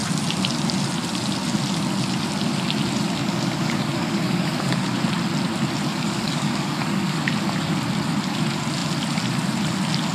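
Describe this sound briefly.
Steady rush of water from an outdoor fountain pool, with a few faint ticks above it.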